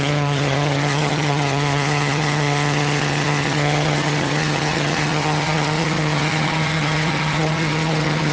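Seagull Ultimate model aerobatic plane's engine running at a steady high throttle, heard loud and close from on board the model, one unchanging drone.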